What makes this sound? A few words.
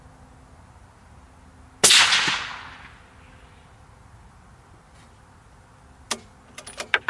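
rifle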